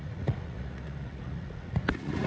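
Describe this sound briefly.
Aerial fireworks shells bursting at a distance.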